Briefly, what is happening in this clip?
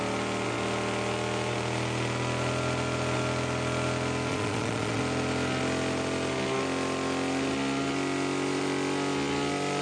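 Maruyama MB260 brush cutter's 26cc two-stroke engine running steadily, first at idle.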